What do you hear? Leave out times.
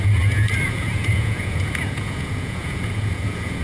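Wind buffeting the microphone in a steady low rumble on an open beach, with a few faint sharp slaps of a volleyball being hit during play.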